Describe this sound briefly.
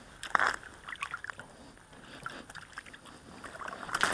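Brief wet slaps and scrapes on slushy ice as a small freshly caught fish is handled and flops beside an ice-fishing hole.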